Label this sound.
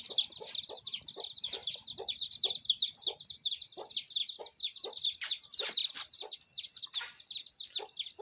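chicken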